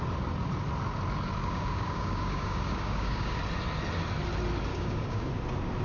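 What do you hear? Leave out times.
Dense city road traffic heard from a bicycle: a steady rumble of engines and tyres.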